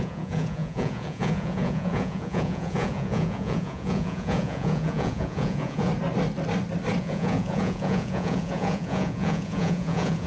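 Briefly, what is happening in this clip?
Steam locomotive working hard under load.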